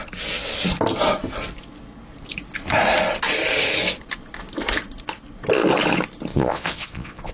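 Close-miked mukbang eating sounds: mouth noises from spicy fire noodles, sharp breaths against the heat, and sips from a glass of cola, coming in separate bursts.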